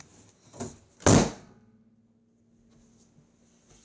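A few light knocks, then one loud thump about a second in, with a short ring-out after it, like a door or lid banging shut. A faint steady low hum and light rustling follow.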